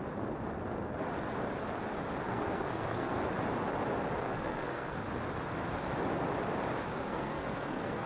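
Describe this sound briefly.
Wind noise from the airflow over a paraglider's harness-mounted camera microphone in flight: a steady, loud rush that swells and eases slowly.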